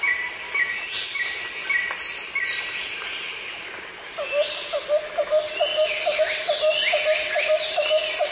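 Birds and insects chirping: repeated short chirps and falling whistled calls, joined about four and a half seconds in by a quick low chirping about three times a second.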